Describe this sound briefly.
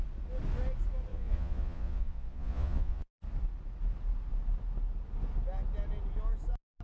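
Lamborghini Huracán LP610-4's 5.2-litre V10 accelerating hard out of a slow corner, heard from inside the cabin.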